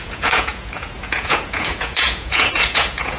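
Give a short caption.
Wooden pepper mill grinding black peppercorns, twisted back and forth in about a dozen short grinding strokes.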